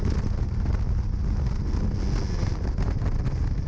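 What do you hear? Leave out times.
1968 MG Midget race car's four-cylinder engine running hard under load, with heavy wind buffeting on the microphone in the open cockpit.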